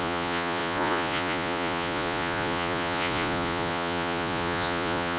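Pumpkin vade deep-frying in a kadhai of hot oil: a steady sizzle with small scattered pops. A metal slotted spatula knocks twice in quick succession about half a second in.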